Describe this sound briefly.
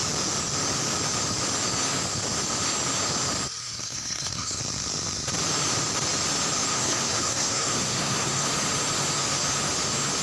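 Angle grinder with an abrasive disc grinding the sheet-metal body of a fridge: a loud, harsh grinding noise over the motor's steady whine.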